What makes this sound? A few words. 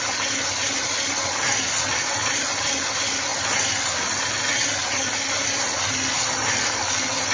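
hand blender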